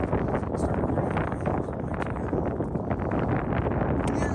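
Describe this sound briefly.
Wind buffeting the phone's microphone: a loud, steady rumbling rush with scattered short clicks and crackles.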